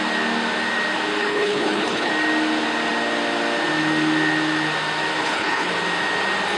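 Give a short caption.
A vacuum cleaner running with a steady whine and rush.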